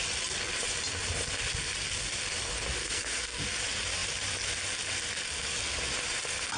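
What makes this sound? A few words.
frying meat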